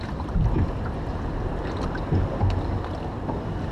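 Steady wind rumble on the microphone and water noise aboard a small boat on open water, with a few light knocks.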